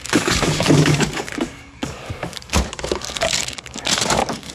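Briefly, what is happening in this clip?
Junk being rummaged through and handled: an irregular string of clacks and knocks of hard objects against each other, with crinkling and rustling in between.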